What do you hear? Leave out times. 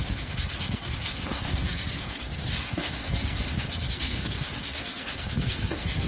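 A small knife blade being worked through thick thermocol (polystyrene foam), the foam rubbing and grating against the blade in a continuous, uneven noise as the cut follows a curved line.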